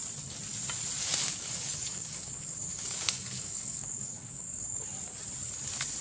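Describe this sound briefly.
Insects droning in one steady high-pitched band, with scattered sharp clicks and a few short lower calls.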